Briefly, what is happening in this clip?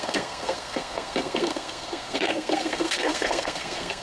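Plastic base shell of a Flymo Easilife 150 robot lawnmower being pulled loose and lifted off its chassis.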